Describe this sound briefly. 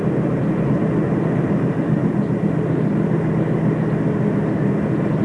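Steady low road and engine noise inside a moving car's cabin, with no change in level throughout.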